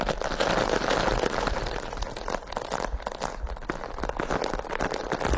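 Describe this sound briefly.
Fingertips rubbing and scratching directly on a microphone, a close, steady crackly rustling that swells and eases throughout.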